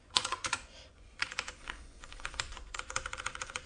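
Typing on a computer keyboard: a few quick runs of keystrokes, stopping about a second before the end.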